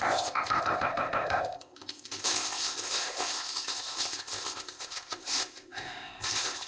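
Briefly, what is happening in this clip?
Metal utensils clinking and scraping against a baking dish of lasagne.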